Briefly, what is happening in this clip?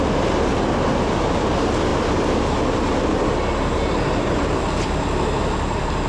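Steady city street traffic noise.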